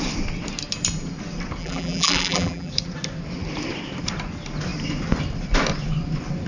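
Ratcheting crimping tool being handled while a small metal crimp contact for a solar-panel connector is set in its die: scattered small clicks, with one sharp, louder click about two seconds in.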